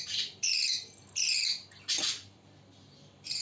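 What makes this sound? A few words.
budgerigar chick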